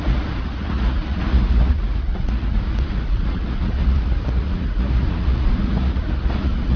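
Steady road noise heard inside a vehicle cabin driving on a rain-soaked road: a low rumble of engine and tyres with the hiss of wet tyres and spray.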